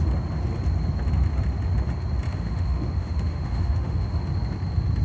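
Steady low rumble of a moving vehicle heard from on board, with a thin constant high-pitched whine over it.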